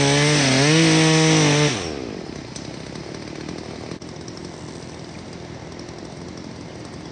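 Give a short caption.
Chainsaw cutting into the base of a sycamore trunk during felling.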